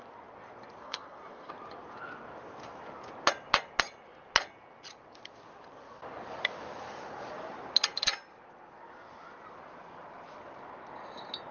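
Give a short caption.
Sharp metallic clinks and taps of steel parts as the spring and climbing pin are worked out of a Hi-Lift jack's running gear.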